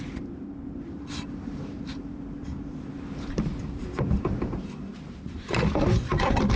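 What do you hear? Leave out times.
A cat's fur and face rubbing and bumping against a camera lying on the floor.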